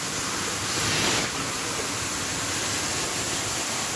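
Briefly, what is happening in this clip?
A Techne Twin 400 extrusion blow moulding machine and its bottle conveyor running.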